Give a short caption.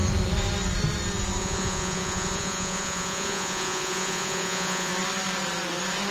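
DJI Mavic Pro quadcopter hovering and manoeuvring close by: the whine of its four propellers, several tones at once that waver up and down in pitch as the motors speed up and slow down.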